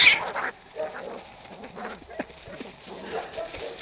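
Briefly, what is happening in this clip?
Two cats, a black-and-white cat and an orange tabby, in a standoff and fight: long rising, wavering yowls.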